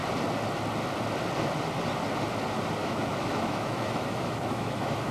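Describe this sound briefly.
Steady rush of water from several fountain spouts pouring and splashing into a shallow pool.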